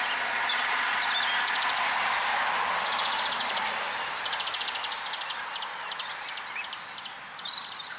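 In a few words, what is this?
vehicle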